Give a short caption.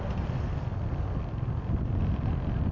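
Vehicle travelling over a rough road of sand and fine gravel.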